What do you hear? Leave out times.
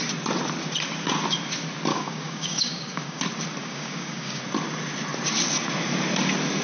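Tennis balls struck by rackets and bouncing on a hard court during a rally.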